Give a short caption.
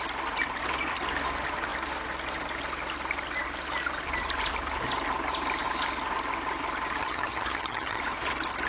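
Water trickling steadily through a small cut in a mud bund into a flooded paddy.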